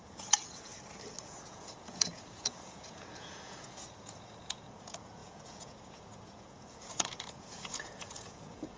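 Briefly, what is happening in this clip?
Irregular clicks, clacks and light rattles of spark plug leads being pulled off the plugs and handled. A few sharper knocks stand out.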